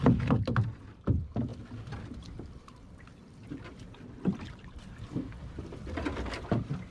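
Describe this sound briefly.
A nylon fishing net being worked over the side of a small fishing boat: irregular knocks and taps against the hull, with water sloshing and splashing at the side.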